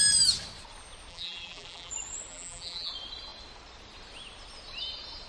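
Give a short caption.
Wild birds calling in forest: many short, sharp high calls. For the first part they are louder over a steady high whine.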